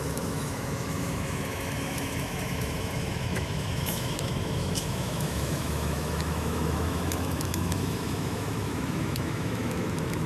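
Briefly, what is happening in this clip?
Steady low outdoor background rumble with a few faint clicks.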